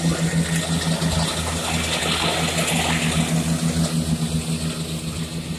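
Tractor engine and a Krone hay mower running as they pass close by while mowing hay. A steady, fluttering hum underlies the cutting noise, which swells to its loudest about one and a half to two and a half seconds in and then fades as the machine moves away.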